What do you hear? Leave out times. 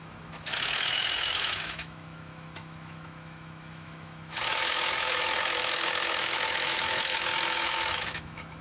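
Hand-held cordless power tool running in three bursts.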